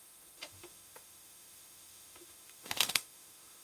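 Small clicks and taps of hands fitting a PCI Express card into a Mac Pro's expansion slots, with a quick cluster of louder clicks about three seconds in.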